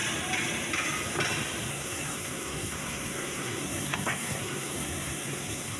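Steady hissing workshop background noise, with a few light clicks in the first second and a half and another about four seconds in.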